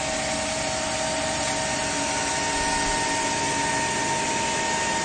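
Cooling fans of several cryptocurrency mining computers, graphics card and CPU cooler fans running steadily while mining: an even rush of air with a few steady whining tones.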